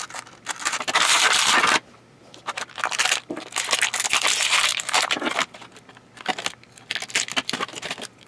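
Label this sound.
plastic packaging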